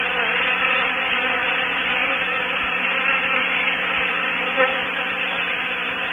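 Steady, faint buzzing drone of many honey bees swarming at a nest box.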